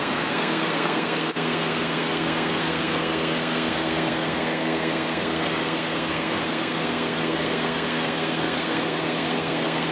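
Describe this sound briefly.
Piston engine and propeller of a 1960s four-seat light airplane running steadily in flight, heard from inside the cabin as a loud drone mixed with rushing airflow.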